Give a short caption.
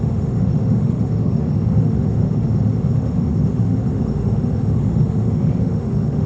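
Steady low hum and rumble with a constant hiss, the unchanging background noise of a room picked up by a camera microphone.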